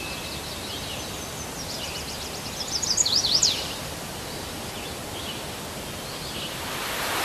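A songbird singing a quick run of high, sliding notes about one and a half to three and a half seconds in, over faint outdoor background. Near the end a steady rushing noise swells in.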